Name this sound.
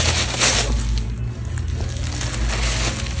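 tissue paper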